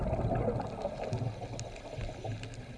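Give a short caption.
Rushing, bubbling underwater water noise with scattered small clicks.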